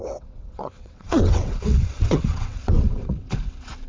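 A struggle: a run of loud thumps mixed with short cries that fall in pitch, starting about one and a half seconds in.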